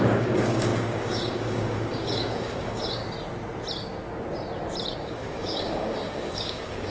Soundscapes > Urban
AMBSubn-Spring Madisonville Neighborhood Midday yard work and traffic QCF Cincinnati ZoomH4n
Afternoon Ambiance in neighborhood with nearby yardwork
ambience, field-recording, neighborhood, spring, springtime, yardwork